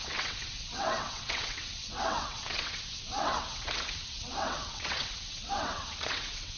in the Park, Many elderly people doing health exercises, Cicada cry, Birds sound, traffic sound